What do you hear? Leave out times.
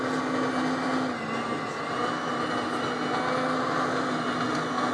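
Electric mixer running steadily with a constant whir, mixing flour into cupcake batter.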